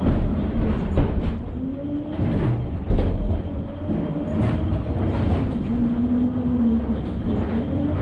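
Ghost train car rolling along its track, heard from aboard: a steady rumble of wheels with repeated knocks and clatters, and a few drawn-out wavering low tones over it.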